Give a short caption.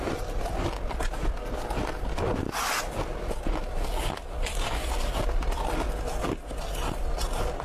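Close-up crunching of hard freezer frost and ice being bitten and chewed: a rapid, uneven run of sharp crackly crunches.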